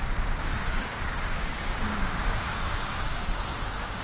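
Riverside Geyser erupting: a steady rushing hiss of its water jet spraying and splashing into the Firehole River, with a low rumble of wind on the microphone.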